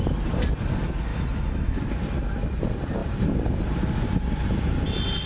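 Steady low rumble of wind on the microphone and road noise from a vehicle moving through city traffic, with a short high-pitched beep near the end.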